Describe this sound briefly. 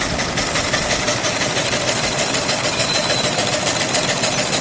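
Scale-model Fowler Super BA steam ploughing engine running under steam as it drives along, with a rapid, even beat from its exhaust and motion.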